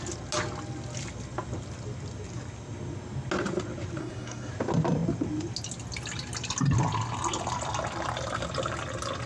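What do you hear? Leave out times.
A metal cooking utensil clinks sharply and irregularly against metal cookware, over a soft wet sound of pancit noodles cooking in a wok with a little added water.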